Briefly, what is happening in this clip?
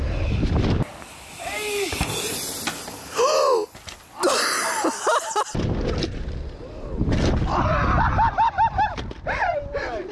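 Wind buffeting the microphone and tyres rumbling over a dirt trail as an electric mountain bike is ridden over jumps, with a few short shouts.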